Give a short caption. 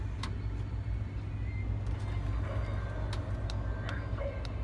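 Shop-floor background.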